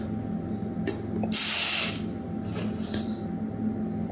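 Coarse SPG rub (black pepper, kosher salt, granulated garlic) pouring through a butcher-paper funnel into a plastic shaker bottle: a hissing rush of granules for about half a second near the middle, followed by two shorter trickles.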